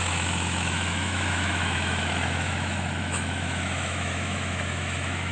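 Tractor engine running steadily at a constant speed, a low even hum with no revving.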